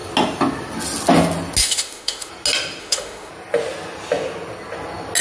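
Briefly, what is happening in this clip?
A steel ladle and spoon stirring sambar in a pressure cooker, the metal clinking and scraping against the pot at irregular moments.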